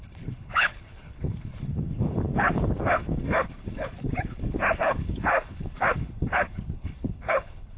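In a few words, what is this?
dog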